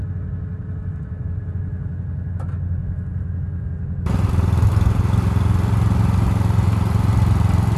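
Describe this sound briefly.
Snowblower running, its auger churning into deep snow.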